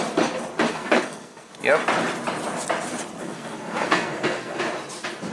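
A man's voice speaking briefly, amid talk that runs through most of the stretch, with scattered sharp clicks and knocks in between.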